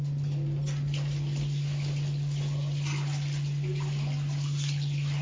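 A steady low hum, the loudest sound, with light scattered clicks and rustles of dry onion skins being peeled off with small knives.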